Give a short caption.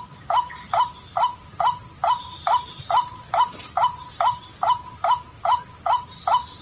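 White-breasted waterhen calling.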